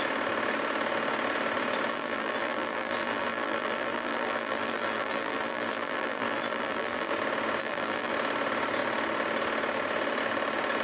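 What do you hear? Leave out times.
Film projector running during the transfer of a silent home movie: a steady mechanical whir with faint scattered clicks.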